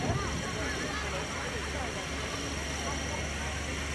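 Engine-driven fire pump running in a steady low drone, with an even hiss of water from the hose jets and faint voices in the background.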